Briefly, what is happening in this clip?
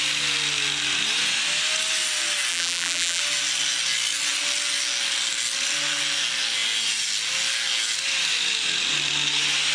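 Stick (SMAW) welding arc crackling and hissing steadily on steel pipe, with a wavering hum underneath.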